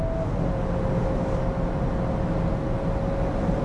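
VW Golf R Mk8's 2.0-litre turbocharged four-cylinder pulling hard at around 230–240 km/h, heard inside the cabin as a dense, even road and wind rumble. Over it runs a steady engine note, a bit artificial, that steps down slightly about half a second in and then holds.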